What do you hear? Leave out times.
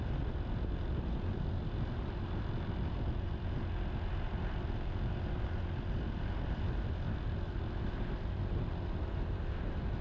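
Honda Super Cub C125's single-cylinder four-stroke engine and exhaust running while riding, with road noise.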